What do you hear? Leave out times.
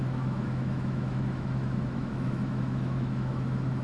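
Steady low hum of refrigeration machinery in a walk-in dairy cooler, with a few light clicks of egg cartons being handled.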